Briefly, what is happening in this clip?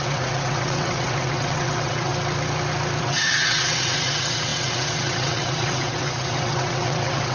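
A miniature railway locomotive's engine running steadily, with an even hum throughout.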